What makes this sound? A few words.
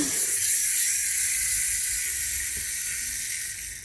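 wind-up toy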